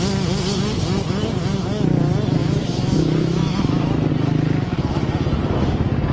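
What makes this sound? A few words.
dirt bike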